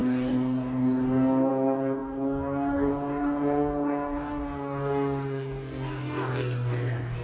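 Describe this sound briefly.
Highly modified Pitts Special S2S aerobatic biplane's piston engine and propeller droning through an aerobatic routine, the pitch rising and falling several times as the plane climbs, dives and passes.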